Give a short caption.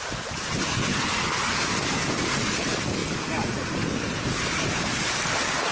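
Small sea waves washing onto a sandy beach, with wind buffeting the microphone.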